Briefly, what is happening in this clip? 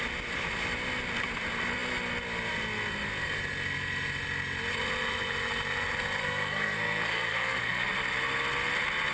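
Onboard sound of a twin-cylinder lightweight race motorcycle at racing speed.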